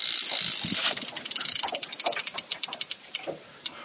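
Fishing reel's drag clicker ratcheting as a hooked sturgeon pulls line off. A fast continuous buzz breaks about a second in into separate clicks that slow and thin out toward the end as the run eases.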